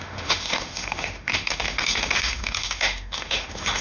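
Packaging of a new liquid blush being opened and handled: crinkling and tearing with irregular small crackles and sharp clicks, busiest in the middle.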